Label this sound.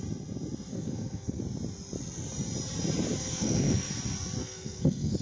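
model airplane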